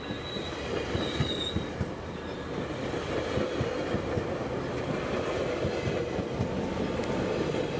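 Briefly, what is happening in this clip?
GO Transit commuter train passing with its 200-series cab car leading.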